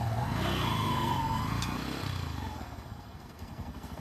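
125 cc motorcycle engine running, its revs and loudness dropping after about two seconds to a quieter, even idle as the towing pull on the tractor ends. A wavering, whistle-like high tone rises and falls over it during the first two seconds.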